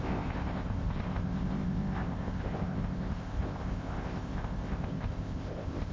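Wind buffeting the microphone on a Vitacci XMT 250 motorcycle riding at about 40 mph, with the bike's engine droning steadily underneath. The engine note dips slightly about four seconds in as the bike slows.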